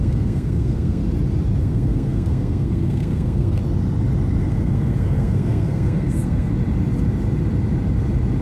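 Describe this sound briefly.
Airliner cabin noise on approach to landing, heard from a window seat beside the wing: a steady, loud low rumble of the jet engines and rushing air through the cabin wall.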